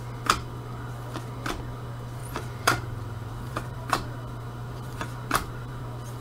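Upper Deck MVP hockey cards being flipped through one at a time in gloved hands, a soft click or tap as each card is moved, about once every second and a bit, over a low steady hum.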